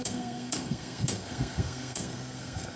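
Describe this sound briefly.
Rebar being tied with steel binding wire and a hand tying hook.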